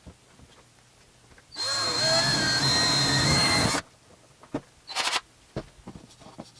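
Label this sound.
power drill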